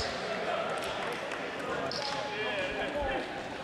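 Rubber dodgeballs bouncing and hitting the hardwood floor of a large gym, with a sharp impact and thud right at the start and another thud about three seconds in, over faint players' voices.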